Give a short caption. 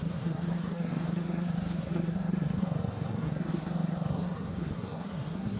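A steady low engine hum, like a motor vehicle running, with a constant hiss above it and no change in pitch.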